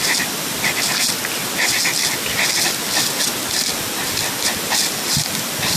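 Dog sniffing hard with its nose in a dry shrub: faint, quick snuffles about twice a second, with a couple of low thumps near the end.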